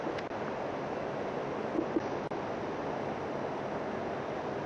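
Steady hiss-like background noise, broken by two short taps about two seconds in.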